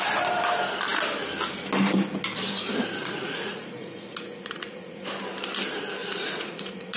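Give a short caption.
Irregular small metal clicks and taps of a Jigging Master fishing reel being taken apart by hand, with a few louder knocks among them, over a faint steady hum.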